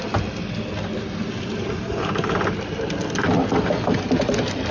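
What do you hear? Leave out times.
Heljan 009 narrow-gauge model locomotive Lyn running with three model coaches: a steady small motor and gear hum.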